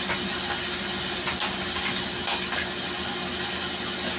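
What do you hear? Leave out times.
Hotdog and pork slices sizzling steadily on a grill. Metal tongs click sharply against the grill a dozen or so times as the pieces are turned.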